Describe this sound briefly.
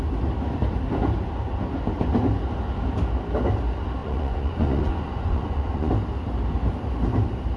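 JR E231 series electric commuter train running at speed on single track, heard from inside the front car: a steady low rumble with repeated clicks of the wheels over the rail.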